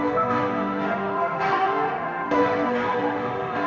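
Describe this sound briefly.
The bells of the Cathedral of San Pietro in Bologna ringing together, close up from inside the bell chamber.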